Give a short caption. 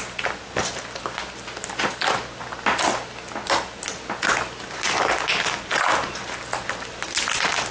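Hands squeezing, pressing and stretching glossy green slime, giving irregular sticky clicks, pops and squelches.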